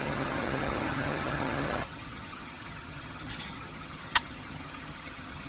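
Steady background hiss and low hum that drops abruptly to a quieter hiss about two seconds in. Two short clicks come near the end.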